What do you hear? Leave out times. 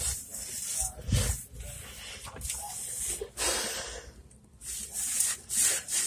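A brush scrubbing a granite countertop and backsplash in short, uneven strokes.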